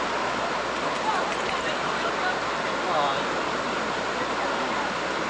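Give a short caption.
Shallow stream water rushing steadily over a rocky bed.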